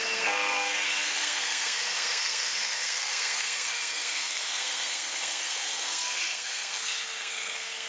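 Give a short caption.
Bosch GCM8SJL sliding mitre saw starting and running with a steady whine.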